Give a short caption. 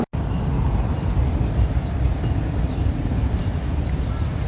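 Outdoor ambience: small birds giving short, high chirps now and then over a steady low rumble.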